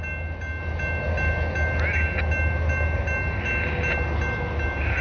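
Railroad grade-crossing bell ringing steadily over the low rumble of an intermodal freight train rolling slowly through the crossing.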